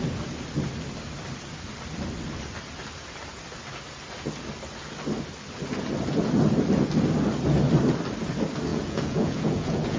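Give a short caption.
Heavy thunderstorm: steady rain hissing throughout.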